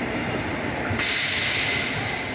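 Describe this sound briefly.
Coaches of the Secunderabad–Guntur Intercity Express passenger train rolling past.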